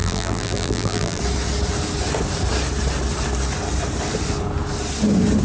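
Handheld whiteboard eraser rubbing across a whiteboard, a steady wiping hiss, with a short low hum a little over four and a half seconds in.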